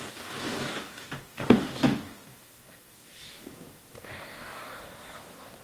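Handling noise at a desk: rustling, two dull knocks close together about two seconds in, then a short breathy hiss.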